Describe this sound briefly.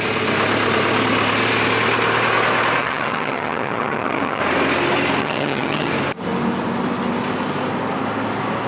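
Truck engine running with a steady low hum under a wash of road and wind noise.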